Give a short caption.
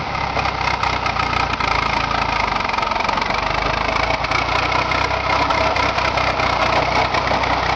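John Deere 350B crawler dozer/backhoe engine running steadily while the machine is operated.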